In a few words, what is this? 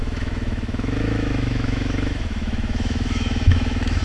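engine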